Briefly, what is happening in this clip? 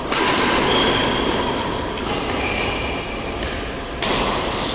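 Badminton rally.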